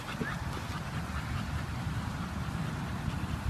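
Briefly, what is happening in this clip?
A dog panting and whimpering.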